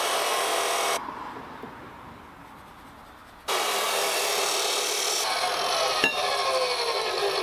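Chop saw cutting steel strut channel: a loud, harsh grinding rasp in two stretches, a short one right at the start and a longer one from about three seconds in, each cutting off abruptly.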